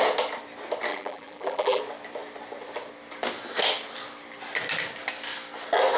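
Irregular clicks, taps and light knocks of hands handling a model jet wing and its parts on a workbench, with a cluster of knocks near the end, over a faint steady hum.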